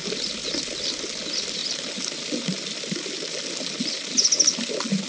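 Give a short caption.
Water trickling and splashing lightly, with small birds chirping.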